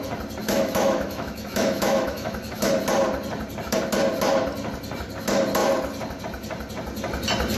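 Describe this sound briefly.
Power hammer striking hot steel in a swage to forge an acorn shape.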